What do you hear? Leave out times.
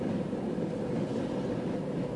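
Steady road noise of a car cruising at constant speed, heard from inside the cabin: tyre and engine drone with a faint steady hum.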